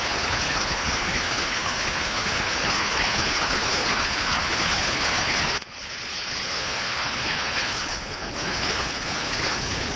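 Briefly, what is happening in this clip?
Steady rush of wind buffeting the microphone of a camera on a motorcycle at highway speed in heavy rain, mixed with the hiss of rain and the wet road.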